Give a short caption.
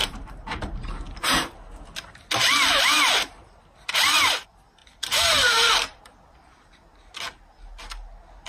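Electric drill boring a concealed-hinge cup hole in plywood with a hinge boring bit in a jig. The drill runs in a series of bursts.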